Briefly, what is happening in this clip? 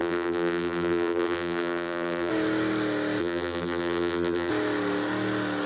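Mud bog truck's engine held at high revs through a mud pit, a loud steady drone over a hiss of churned mud and water.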